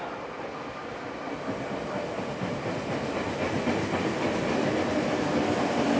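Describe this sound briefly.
Electric commuter train pulling into a station platform.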